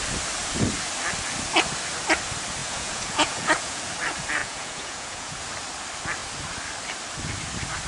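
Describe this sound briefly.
Short, high calls from mallard ducklings and their mother, scattered irregularly. Low wind rumble on the microphone swells now and then.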